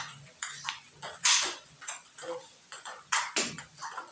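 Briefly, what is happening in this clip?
Table tennis multiball drill: plastic balls being fed with a paddle, bouncing on the table and struck back with forehand topspin and smash strokes, a rapid string of sharp ball clicks.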